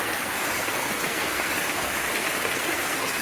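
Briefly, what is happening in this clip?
Rain-swollen mountain creek pouring over a sloping rock ledge into a frothy pool: a steady, even rush of water.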